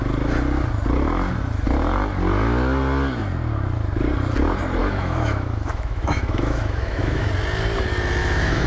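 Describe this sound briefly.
Motorcycle engine revving as the bike sits bogged down in mud, the revs rising and falling in repeated bursts; its plain road tyre cannot get grip.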